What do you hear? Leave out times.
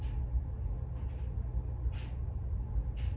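Fingers untwisting a two-strand twist of coily hair, a few faint soft rustles, over a steady low rumble.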